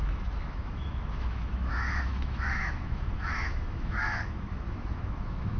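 A crow cawing four times in a row, about two-thirds of a second apart, over a steady low background rumble.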